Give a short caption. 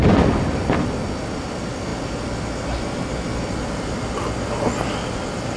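Distant aerial fireworks shells bursting over a steady background rumble.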